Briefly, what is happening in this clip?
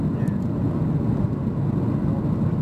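Cabin noise inside a Boeing 737-800 on approach with flaps extended: a steady low roar of airflow and its CFM56-7B engines.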